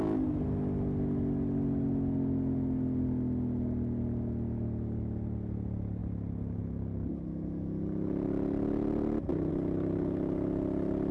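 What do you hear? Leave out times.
Honda Transalp XL750's 755 cc parallel-twin engine through a MIVV exhaust with the dB-killer removed.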